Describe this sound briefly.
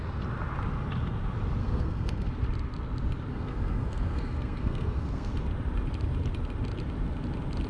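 Heavy wind rumble on the microphone of a moving bicycle's camera.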